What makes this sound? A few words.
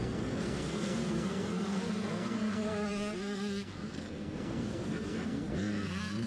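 dirt bike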